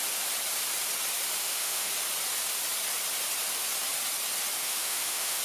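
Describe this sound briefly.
Steady, loud rush of a mountain torrent and waterfall, broken by four brief dropouts.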